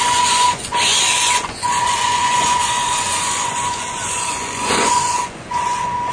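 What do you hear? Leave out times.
Small electric motor and plastic gearbox of a 1:24-scale RC crawler whining in short bursts as it is driven.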